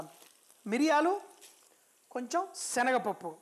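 A man talking in short phrases over a faint sizzle of whole spices roasting in a steel pan.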